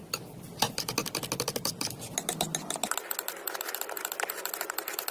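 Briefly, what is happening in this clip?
Steel palette knife working thick wet paint on a hard surface: a dense run of quick, sharp clicks and taps as the blade presses, scrapes and lifts the paint, coming in stretches with quieter gaps between them.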